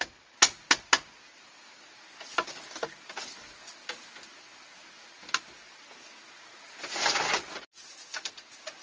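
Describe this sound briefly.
Split bamboo strips clacking and knocking against each other and the coop's bamboo frame as they are handled and fitted into the wall.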